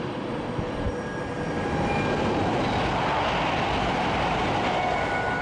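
A Virgin Class 390 Pendolino passing through the station at speed: a steady rush of wheel and air noise that swells about two seconds in.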